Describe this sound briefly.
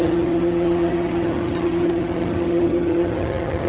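Steady machinery hum of the ferry MV Alfred on its vehicle deck at berth: a loud drone with two steady tones over a low rumble.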